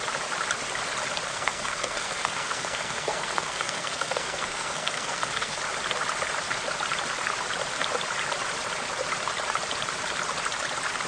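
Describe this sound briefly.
Stream of water babbling over rocks: a steady, even rush with fine splashing.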